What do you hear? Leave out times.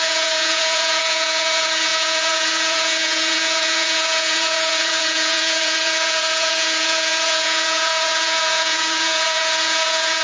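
Airbus A320 ram air turbine spinning at a steady speed in a ground test, a loud, steady whine with several tones at once.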